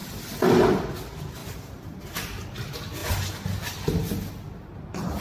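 Clear plastic wrapping and packing foam being handled and pulled off a boxed coffee machine, crinkling and rustling, with one sharp, loud handling noise about half a second in and a few smaller knocks after.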